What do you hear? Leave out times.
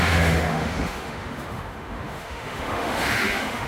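Road traffic: four or five vehicles pass one after another, each swelling and fading, some with a low engine hum.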